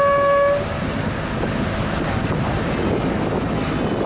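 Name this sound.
boat horn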